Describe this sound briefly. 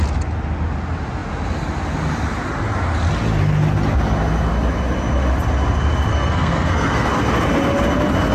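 Steady street traffic and tram noise at a city tram stop.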